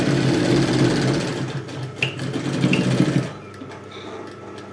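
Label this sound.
sewing machine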